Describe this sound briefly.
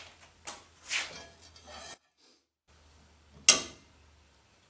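Steel plate, drive shaft collar and keyed steel shaft being taken apart and set down on a plywood workbench: a string of metal clanks and scrapes.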